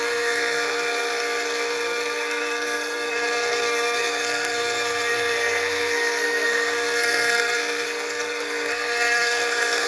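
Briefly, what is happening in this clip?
Electric disc sharpener running with a steady whine, a half-inch lathe gouge held freehand against the underside of its slotted abrasive disc, adding a hiss of grinding steel.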